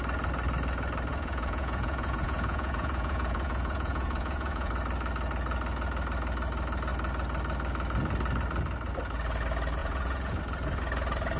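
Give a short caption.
Engine idling steadily, a loud, continuous low running sound.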